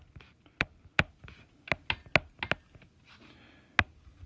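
Stylus tip clicking on a tablet's glass screen during handwriting: about a dozen sharp clicks at uneven intervals, with faint scratchy strokes between them and a pause of about a second near the end.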